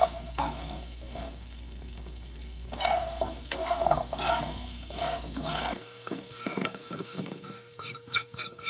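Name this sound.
frying pan stirring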